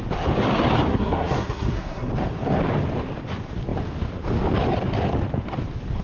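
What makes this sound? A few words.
wind noise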